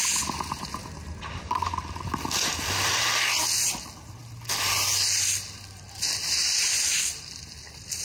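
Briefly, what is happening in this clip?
Dry palm fronds swept over a concrete court.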